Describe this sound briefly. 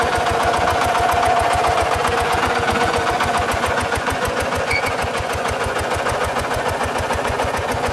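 Kubota RT140 DI walking tractor's single-cylinder diesel engine running steadily with an even, rapid chug, under load pulling a plough through dry soil.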